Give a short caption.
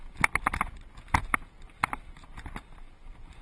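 Mountain bike rolling over a rocky dirt and gravel trail: steady crunch of the tyres on grit, broken by frequent irregular knocks and rattles as the bike jolts over rocks and bumps.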